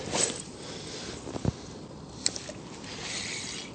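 Casting and retrieving a spinner on a spinning rod while wading in calm water. A soft swish just after the start, a short knock about one and a half seconds in and a brief click about a second later come from handling the rod and reel, over a steady faint hiss of water and light wind.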